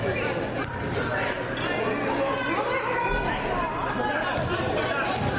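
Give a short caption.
Basketball bouncing on a hardwood gym floor, with people talking throughout in the echoing hall.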